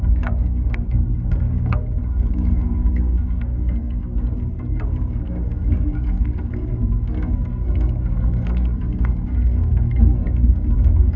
Parallel sonic worlds: Millennium Bridge deep drone, Thames Embankment, London, UK - Millenium Bridge wires resonating in rain
Drops often hit on, or very close to, the mics. People are still walking past but the wet dampens their footsteps. At one point a large group of school kids come by, some squeaking their trainers on the wet metal surface. There is a suspicion of some of their voices too.
England, United Kingdom, 20 May 2022